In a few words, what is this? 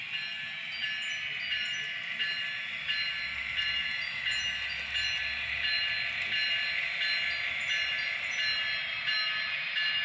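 model train bell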